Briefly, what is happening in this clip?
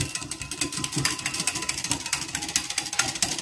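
Stainless steel wire whisk stirring fast in a glass measuring cup, its tines clicking and rattling against the glass as lye is mixed into water.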